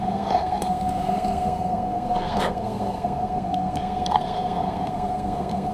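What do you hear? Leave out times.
Small hand deburring tool scraping the edge of a milled aluminum bracket over a steady background hum.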